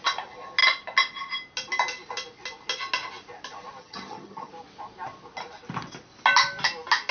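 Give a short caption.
A small metal saucepan being stirred, scraped and struck with a utensil by a toddler: irregular clinks and taps, the harder hits leaving the pan ringing briefly.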